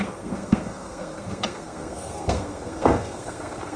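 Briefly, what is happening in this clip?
About half a dozen light knocks and clatters of kitchenware at a stovetop pot.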